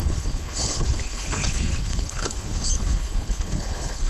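Mountain bike rolling along a dirt singletrack: a steady low rumble of wind and tyre noise on the camera microphone, with scattered light clicks and ticks from the tyres and bike.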